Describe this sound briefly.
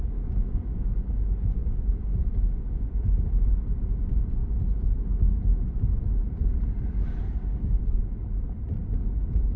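A car driving on a road: a steady low rumble of tyres and engine.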